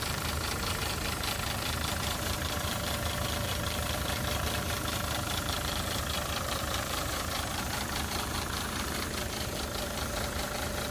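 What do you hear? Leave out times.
SsangYong Korando Sports four-cylinder common-rail diesel idling steadily with a rapid, even knocking clatter. The owner calls the noise a banging and wonders whether it comes from the timing chain or the external auto-tensioner.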